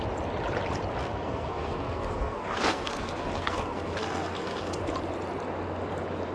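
Steady rush of flowing river water, with a few faint clicks and a brief louder splash-like sound about three seconds in.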